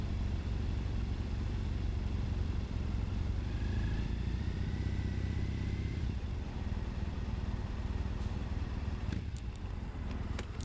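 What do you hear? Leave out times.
Road traffic heard from a bicycle: a motor vehicle engine running with a steady low rumble close by.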